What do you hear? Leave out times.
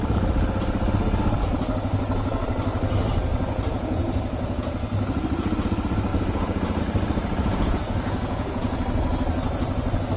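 Suzuki DR650's single-cylinder four-stroke engine running steadily at low revs while the bike creeps along slowly.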